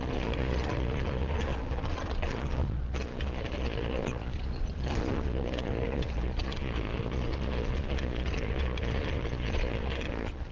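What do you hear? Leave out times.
Wind buffeting the microphone and knobby tyres rolling over a dirt trail on a fast mountain-bike descent: a loud, steady rumble that eases off briefly several times.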